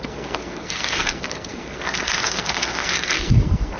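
Thin Bible pages being turned and rustled close to the pulpit microphone, in a few rustling spells, with a low thump near the end.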